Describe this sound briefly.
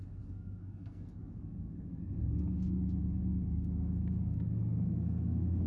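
Exhaust note of a 1990 Chevy K1500's 5.7-litre 350 V8, heard from inside the cab while driving, through a new exhaust with a dual in/out muffler and no catalytic converter.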